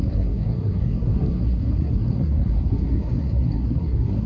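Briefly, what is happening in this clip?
Steady low rumble of cabin noise inside an Airbus A320-232 airliner descending towards landing: engine and airflow noise with a faint steady whine.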